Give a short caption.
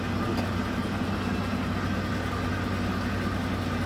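Ford F-150's engine idling steadily, heard from underneath the truck, during a test run after an automatic transmission fluid and filter change.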